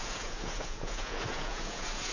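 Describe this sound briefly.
Smoke-trail whirl firework hissing as it burns, giving off coloured smoke.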